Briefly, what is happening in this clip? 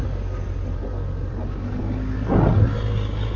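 Motorcycle on the move, heard from the bike: the BMW R 1250 GS Adventure's boxer twin droning steadily under wind and road noise, with a dozen or so short louder swells.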